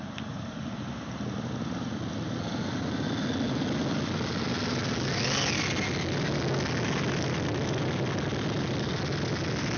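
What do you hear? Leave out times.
A column of motorcycles riding past one after another, many engines running together, with individual bikes revving up and easing off several times as they pass close by.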